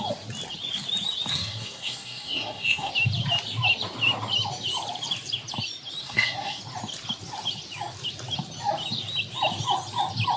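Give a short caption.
Farmyard birdsong.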